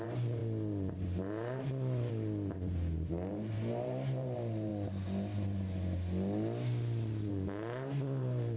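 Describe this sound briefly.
A third-generation Toyota Vios's exhaust through a Spoon-style silent muffler, with the stock manifold and catalytic converter kept, heard at the tailpipe.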